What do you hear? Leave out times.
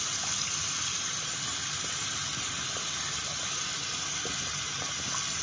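Cold tap water running steadily into a sink and splashing over a small resin 3D print turned in gloved hands, rinsing the isopropyl alcohol off the print.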